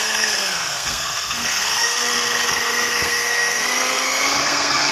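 Corded electric drill with a paddle mixer stirring paint in a plastic bucket. The motor runs steadily, slowing briefly about a second in, then picks back up and holds a steady pitch.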